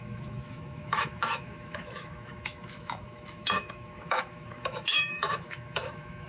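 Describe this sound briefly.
Metal spoon tapping and scraping on a plate while eating: a scatter of sharp clicks and taps at irregular intervals.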